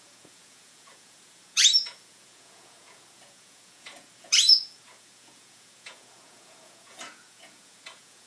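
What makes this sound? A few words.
canary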